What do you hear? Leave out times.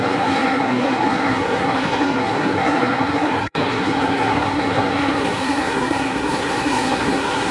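Steady machine hum with several fixed tones, like an electric motor running.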